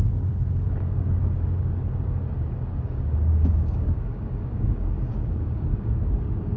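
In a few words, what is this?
car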